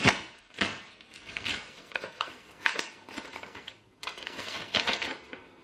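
Clear plastic bag around a horse rug crinkling and rustling as it is handled, then a sheet of paper rustling as it is taken out and unfolded, in irregular crackles and snaps.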